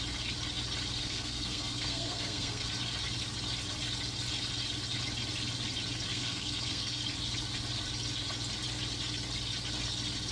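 Sausage links sizzling steadily in olive oil in a stainless steel frying pan over moderate heat, an even crackling hiss, with a low steady hum underneath.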